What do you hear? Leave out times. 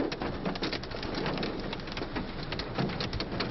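Hail and rain hitting a car's roof and windows, heard from inside the car: a loud, dense, unbroken patter of countless small impacts.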